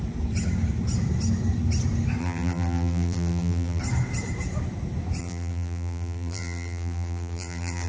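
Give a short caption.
Outdoor street ambience.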